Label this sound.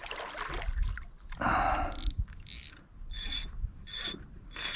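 ratchet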